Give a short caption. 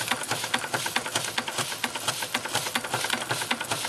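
A 1904 Märklin toy compound steam traction engine running under live steam, its moving works making a rapid, even mechanical clatter.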